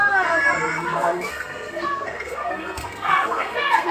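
Lively overlapping voices of a small group chattering and calling out to one another, many of them high-pitched.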